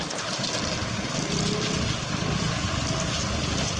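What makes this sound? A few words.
dump truck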